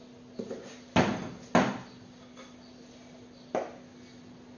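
Four short knocks of a wooden spoon against a glass mixing bowl as dough is scraped out onto a board: a light knock, then two loud ones about half a second apart, and a lighter one near the end.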